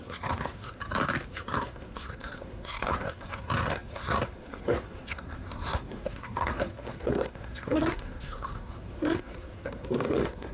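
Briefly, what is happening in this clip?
Hard clear ice cubes being bitten and chewed.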